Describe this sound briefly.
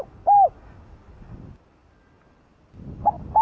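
Spotted dove cooing.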